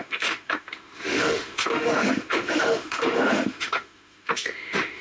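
Scoring blade of a paper trimmer drawn along its rail over a sheet of designer paper: several soft scraping passes in a row, gone over gently so the paper doesn't tear. Light clicks of the paper and trimmer head being set in place come at the start and again near the end.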